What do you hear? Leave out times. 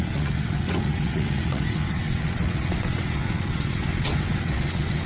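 Rollback tow truck's engine idling steadily, with a few light clicks over it.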